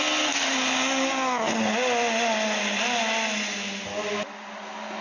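Renault Clio rally car's engine at high revs as it passes, its pitch dropping sharply about one and a half seconds in, then rising and falling in short pulls as it drives away. About a second before the end the sound cuts abruptly to another car's engine, quieter and steadier.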